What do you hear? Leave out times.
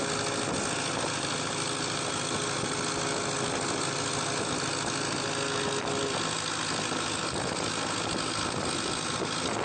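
Fishing boat's open inboard diesel engine running steadily close by.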